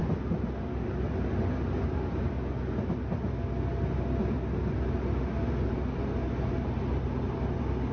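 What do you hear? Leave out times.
Steady running noise inside a Yokohama Municipal Subway 3000A-series car moving through a tunnel: wheels on rail and the car body at an even speed.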